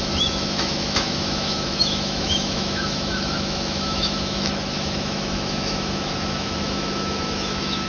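Steady low hum of a Sydney Trains Tangara electric train pulling away, fading slightly as it recedes, with a faint steady whine over it. Repeated short bird chirps sound throughout.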